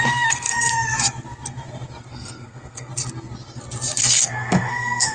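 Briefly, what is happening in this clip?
Chickens clucking and a rooster crowing repeatedly, call after call, with scattered sharp clicks and knocks in between over a steady low hum.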